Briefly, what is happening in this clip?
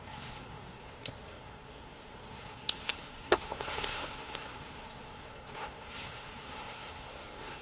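Repeated bursts of rustling as a nylon mesh bug net is gathered and pulled off a hammock, mixed with footsteps in dry fallen leaves and a few sharp clicks.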